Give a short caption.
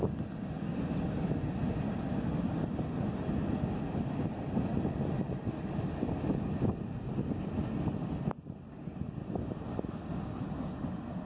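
CN freight train cars rolling past, a steady rumble of wheels on the rails.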